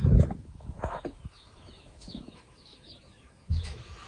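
The end of a man's word, then faint bird chirps in a quiet outdoor background, with a brief low sound near the end.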